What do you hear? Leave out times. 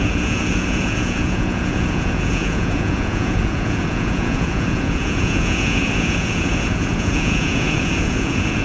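Gyrocopter's Subaru EA-81 flat-four engine and pusher propeller droning steadily over a rushing, fluctuating wind noise during the descent to land.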